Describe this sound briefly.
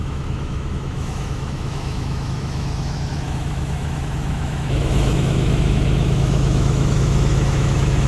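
John Deere 5045 D tractor's three-cylinder diesel engine running steadily while driving a Vardhman threshing machine, its fan and drum whirring as they blow straw out.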